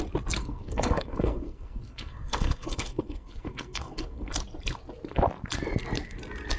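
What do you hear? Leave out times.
Close-miked eating: a person biting and chewing sauce-coated skewered food, a dense, irregular run of sharp clicking mouth sounds.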